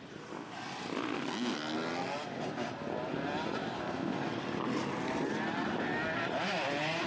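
Supermoto motorcycle engines revving, the pitch rising and falling again and again as the riders work the throttle through wheelies.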